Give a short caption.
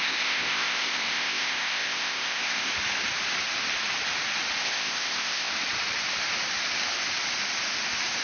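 Waterfall: several streams of water falling down a rock face and splashing into the pool below, a loud, steady rushing hiss.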